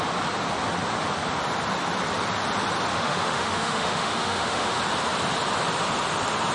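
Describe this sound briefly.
Steady rushing of white water pouring over a forest river's low rocky cascades.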